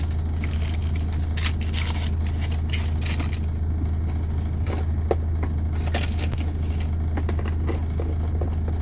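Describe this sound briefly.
Camper van's engine idling with a steady low hum, running to charge the leisure batteries through the split charger.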